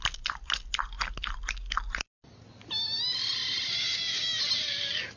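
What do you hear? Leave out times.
Cats licking another cat's fur up close.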